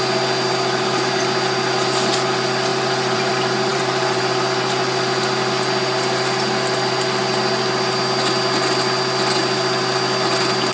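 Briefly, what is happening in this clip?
A steady mechanical hum, even throughout.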